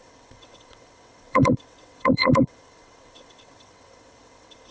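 Computer mouse clicks: one sharp click about one and a half seconds in, then two more in quick succession like a double-click, with faint ticking from the mouse or scroll wheel in between.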